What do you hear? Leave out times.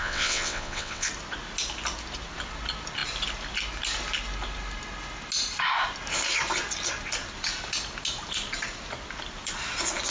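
Close-up mukbang eating sounds: spicy sea snail shells clicking against each other and against a scallop shell in gloved hands.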